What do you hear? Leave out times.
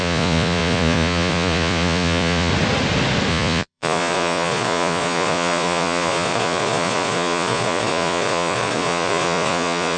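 Steady rushing of a large waterfall, deep and full.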